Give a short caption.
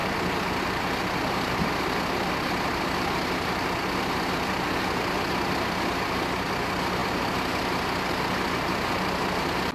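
Fire engine's diesel engine idling close by, a steady drone with a constant low hum.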